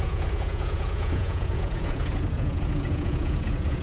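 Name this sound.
tractor engine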